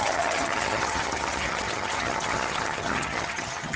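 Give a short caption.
Auditorium audience applauding.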